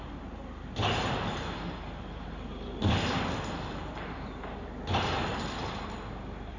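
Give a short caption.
Competition trampoline taking a gymnast's rebounds.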